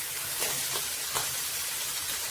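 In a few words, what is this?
frying chicken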